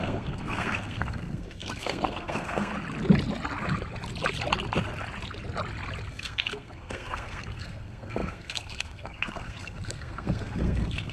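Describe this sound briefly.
Kayak being paddled: water splashing and dripping from the paddle and lapping at the hull, with many short irregular splashes. Wind rumbles on the microphone underneath.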